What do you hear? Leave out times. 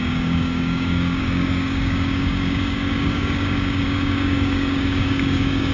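A road vehicle's engine and road noise while driving.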